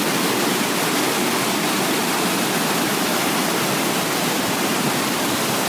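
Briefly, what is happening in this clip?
Mountain stream rushing and splashing over rocks in a steady roar.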